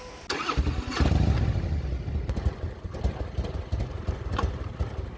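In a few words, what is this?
motorcycle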